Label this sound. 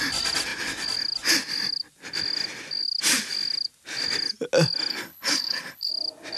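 cricket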